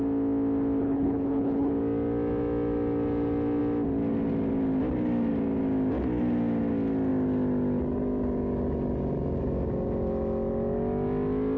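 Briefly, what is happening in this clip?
Aprilia RSV4 RF's V4 engine under hard riding: its pitch falls as the bike slows and climbs as it accelerates, broken by several quick gear changes. Wind rush grows louder at the fastest stretch.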